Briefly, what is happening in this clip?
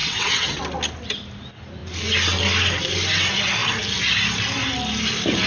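Hand-milking a buffalo into a steel bucket: the milk streams hiss as they squirt into the pail.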